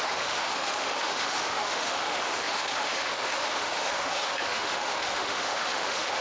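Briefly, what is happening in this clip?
Steady rain with water pouring off the edge of a corrugated roof in streams, full of fine drop patter.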